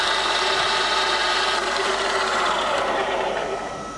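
TOS FA3AU milling machine's spindle and gearbox running at top-range speed, 1,400 rpm, with a steady whine. The sound fades in the last second or two as the spindle starts to run down.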